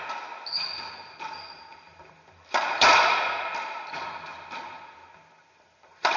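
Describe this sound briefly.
Racquetball rally: sharp pops of racquets striking the ball and the ball hitting the court walls, each ringing out in the enclosed court's echo.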